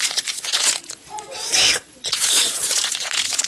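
Close crinkling and crackling handling noise near the microphone: many small irregular clicks, with a brief low bump about one and a half seconds in.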